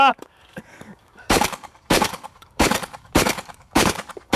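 Shotgun fired six times in quick succession, about one shot every 0.6 seconds, at clay targets.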